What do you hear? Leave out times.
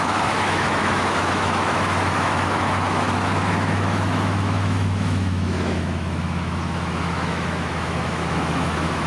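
Steady road traffic noise.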